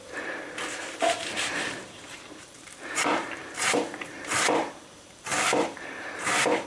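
Kitchen knife dicing an onion: a few soft cuts, then about five sharper chops roughly a second apart in the second half.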